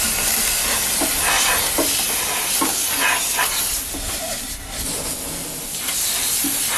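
Compressed-air blow gun blasting into the steel fresh-air bucket behind the kick panel of a 1967–72 Chevy/GMC truck cab, blowing out the fine debris left after the big material was pulled out by hand. It makes a loud continuous hiss, with a short dip in the middle and small scattered ticks and rattles.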